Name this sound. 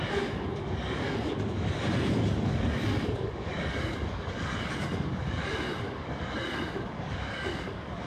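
freight train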